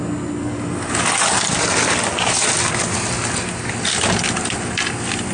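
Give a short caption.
Crackling and crinkling from plastic packaging wrap and cardboard burning.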